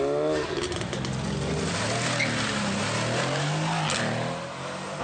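Mercedes coupé's engine revving hard under full acceleration, its pitch climbing, dropping sharply about four seconds in, then climbing again.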